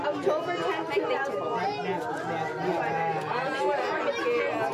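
Several people talking over one another in lively chatter, children's voices among them.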